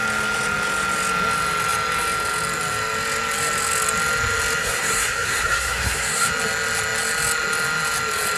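Small electric motor and propeller of a Microaces Fokker D.VIII model running at a steady speed: a high, even whine with lower wavering tones beneath it and a hiss of air.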